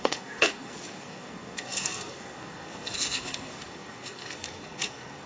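Garden hand trowel digging and scraping in soil: a string of short, irregular scrapes and clinks, the sharpest about half a second in.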